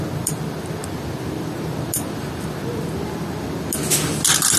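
Small sharp plastic clicks from handling a car door wiring-loom connector and its terminals as they are fitted back in: three spaced clicks, then a quick cluster of clicks near the end, over a faint low hum.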